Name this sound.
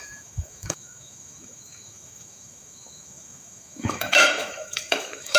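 spoon and pot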